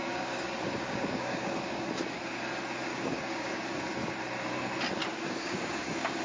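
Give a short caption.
Diesel engines of a JCB backhoe loader and a mobile brick-making machine running steadily, with a few sharp knocks, as soil is loaded into the machine.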